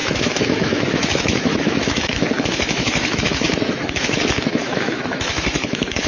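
Sustained bursts of rapid automatic gunfire, many shots a second, running on without a break.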